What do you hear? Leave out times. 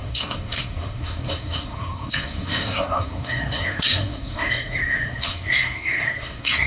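Close-up eating sounds of rice and curry eaten by hand: chewing, with small wet mouth clicks and smacks.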